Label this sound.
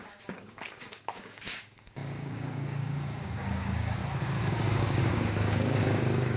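vehicle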